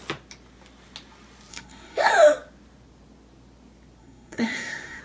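A young girl's short excited wordless exclamation, rising then falling in pitch, about two seconds in, followed near the end by a breathy gasp. There are a few faint clicks at the start.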